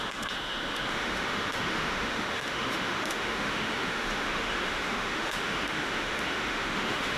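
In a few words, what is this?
night ambience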